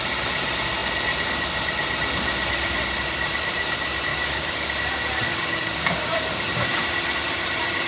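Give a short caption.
Diesel engine of an old Hitachi crawler excavator running steadily as the machine tracks slowly onto a lowboy trailer.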